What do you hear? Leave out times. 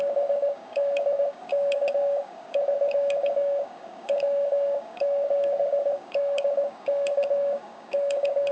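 Morse code sent on a Vibroplex Brass Racer iambic paddle and heard as the transceiver's sidetone: a single steady-pitched beep keyed into rapid dits and dahs, with light clicks as the paddle levers are worked.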